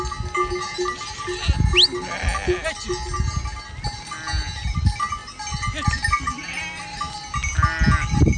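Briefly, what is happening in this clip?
A flock of sheep and goats bleating, with the animals' bells ringing and clanking over and over.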